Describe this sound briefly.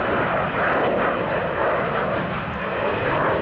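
Avro Vulcan XH558's four Rolls-Royce Olympus turbojets during a flypast: loud jet noise with a whine over it.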